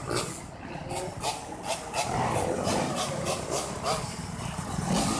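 Several motorcycle and dirt bike engines running nearby.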